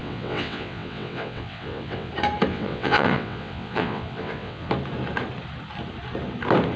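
Metal ladle stirring crab in a thick coconut-milk curry in a metal wok, clinking and knocking against the wok at irregular moments about ten times, over a faint steady hiss.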